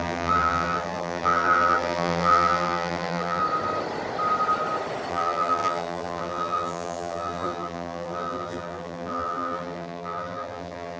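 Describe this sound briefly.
Caterpillar 988H wheel loader's diesel engine running under load as the machine drives.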